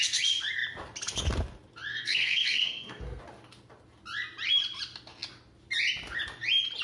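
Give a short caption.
Budgerigars chirping in an aviary: short rising chirps in quick clusters, on and off throughout.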